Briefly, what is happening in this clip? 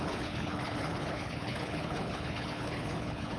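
Flexo printer with a rotary die-cutter running, its rollers feeding and cutting corrugated cardboard sheets: a steady, dense clatter and rumble with a faint steady hum underneath.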